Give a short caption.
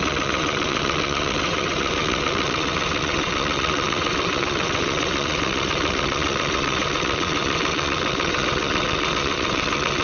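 New Holland tractor's diesel engine idling steadily, with an even, rapid chugging that does not change.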